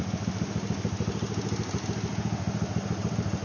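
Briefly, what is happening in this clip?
A motorcycle engine running at a steady pitch, over a steady rushing noise.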